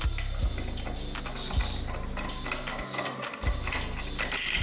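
Screwdriver working the earth-wire terminal screw on an old electric iron's metal body: small metallic clicks and scrapes, with a louder rasp near the end.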